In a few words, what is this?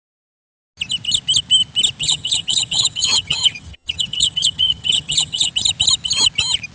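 bird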